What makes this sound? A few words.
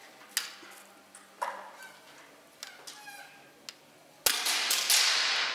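air rifle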